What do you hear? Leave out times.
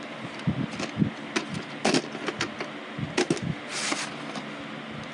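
A VHS cassette and its cardboard sleeve being handled: several sharp plastic clicks and knocks.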